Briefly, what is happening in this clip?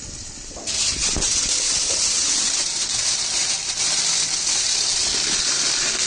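Ribeye steak searing in hot oil in a pan, a steady loud sizzle, with scattered clicks and knocks of utensils against the pan.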